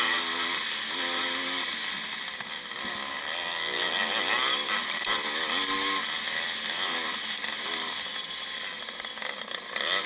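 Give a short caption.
Onboard sound of a 1955 Maico vintage motocross bike's two-stroke single-cylinder engine under race load, its revs rising and falling over and over as it is ridden over the dirt track. A few sharp knocks cut through.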